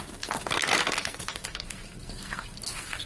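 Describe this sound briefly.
Kitchen tap running into a stainless-steel sink while raw oysters are rubbed and rinsed by hand in a metal colander.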